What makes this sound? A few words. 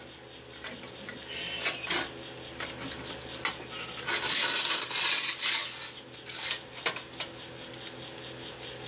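tongs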